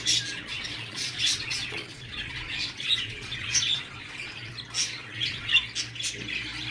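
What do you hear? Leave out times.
Budgerigars chattering and warbling without a break: a dense run of quick chirps, clicks and squawks. This is budgie chatter of the kind used to stimulate the males to breed.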